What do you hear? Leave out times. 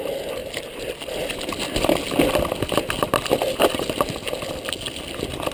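Mountain bike riding down a dirt singletrack: tyre noise on the dirt, with many irregular rattles and knocks from the bike over bumps and roots, and wind on the microphone.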